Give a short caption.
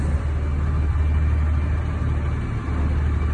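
Garbage truck engine running steadily with a deep low rumble.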